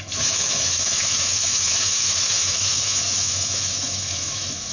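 Wet ground-onion paste poured into hot oil with tempered spices, sizzling hard: a sudden loud hiss about a third of a second in that keeps on and slowly fades as the paste fries.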